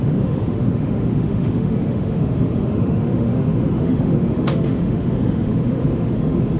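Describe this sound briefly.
Jet airliner cabin noise heard at a window seat.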